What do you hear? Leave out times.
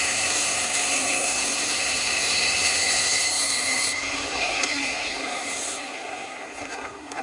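Wood lathe turning at about 2500 RPM while a spindle roughing gouge, held on its side with the bevel rubbing, takes a long slicing cut along a cylindrical wood blank: a steady motor hum under the even hiss of the cutting edge shaving wood.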